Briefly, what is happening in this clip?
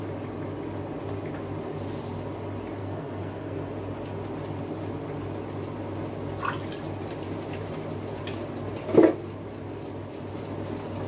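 Kitchenware sounds over a steady fan hum: a bottle, a glass measuring jug and a spatula knocking and clinking as light soy sauce is poured and the chicken is worked in a stainless steel pan.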